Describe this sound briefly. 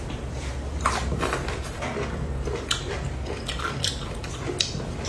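Chopsticks clicking and scraping against a ceramic bowl of food in scattered, irregular light taps.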